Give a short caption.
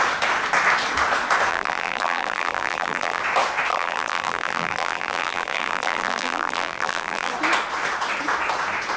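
Audience applauding with steady clapping, a few voices mixed in among it.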